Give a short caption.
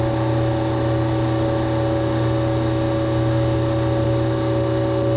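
Refrigeration condensing unit running: a 20 HP Copeland compressor with its condenser and head fans, giving a loud, steady deep hum with a few higher steady tones over it.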